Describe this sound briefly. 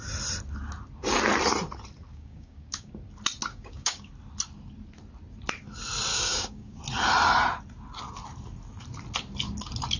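A person chewing and eating goat head pepper soup with fufu: many small wet mouth clicks and smacks.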